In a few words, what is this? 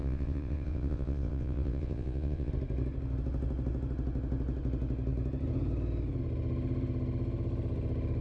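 motorcycle engine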